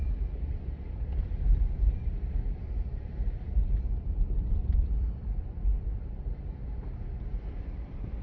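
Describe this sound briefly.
Car driving at low speed, heard from inside the cabin: a steady low rumble of engine and tyre noise that swells and eases a little.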